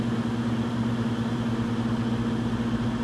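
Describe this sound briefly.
Steady low hum of background room noise.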